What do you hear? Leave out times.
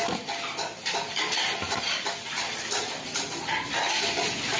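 Light metallic knocks and clatter of a painted square steel tube being handled and set down on a sheet-metal table, with small handling clicks.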